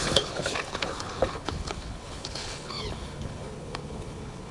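A short animal cry that rises and falls in pitch, heard once about halfway through, over a few faint clicks.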